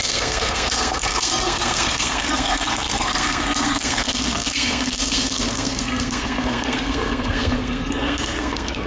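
Water running from a hose and splashing over a plastic water-softener strainer basket as it is rinsed clean. A faint steady low hum lies under it through the middle.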